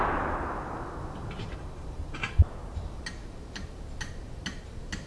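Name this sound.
gunshot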